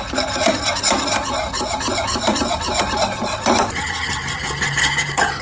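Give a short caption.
Wire whisk stirring and scraping around a stainless steel saucepan of thickening pastry cream.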